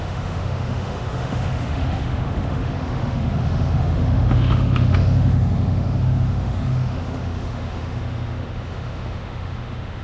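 Road traffic: a steady low rumble that swells as a vehicle passes, loudest about four and a half to five and a half seconds in, then fades.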